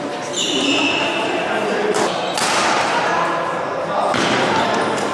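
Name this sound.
badminton rally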